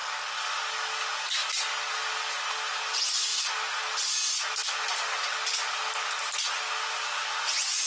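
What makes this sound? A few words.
power tool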